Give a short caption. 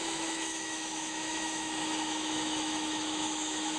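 Shop vac motor running steadily under a strong hiss of air, its hum wavering a little in pitch, while its hose drives a Lego three-cylinder air engine. The engine is running roughly rather than smoothly on the shop vac's air.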